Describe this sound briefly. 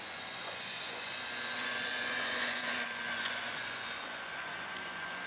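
An 800 mm radio-controlled Boeing P-26 Peashooter model flying overhead: its motor and propeller make a steady high-pitched whine.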